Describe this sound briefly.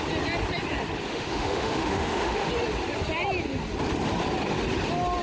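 Small waves washing onto a sandy beach, mixed with the scattered voices and calls of many bathers in the shallows.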